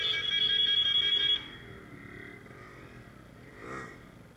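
Motorcycle horn: a few quick toots, then a held honk of nearly a second and a half that cuts off sharply. Underneath, a motorcycle engine runs low.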